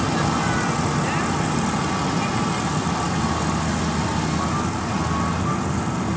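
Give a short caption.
Yanmar AG600A rice combine harvester running as it cuts and threshes rice, a steady engine hum with machinery noise that slowly fades as the machine moves away.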